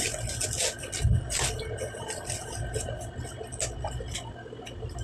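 Clear plastic produce bag crinkling loudly as a head of lettuce is pulled out of it, then scattered rustles and light crackles as the lettuce leaves are handled.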